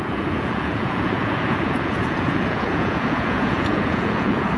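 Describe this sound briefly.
Boeing 737 MAX 8's CFM LEAP-1B jet engines rumbling steadily as the airliner rolls out down the runway after landing.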